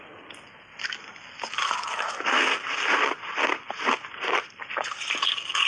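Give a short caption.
Refrozen, reshaped ice being bitten and chewed up close to a clip-on microphone.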